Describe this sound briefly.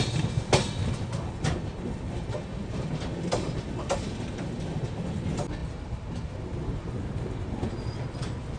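Passenger train coach running on the rails, wheels clicking over rail joints, heard from the open coach doorway.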